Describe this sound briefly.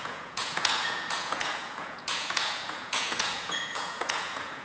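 Table tennis play.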